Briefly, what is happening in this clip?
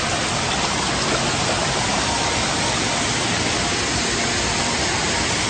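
Indoor water feature.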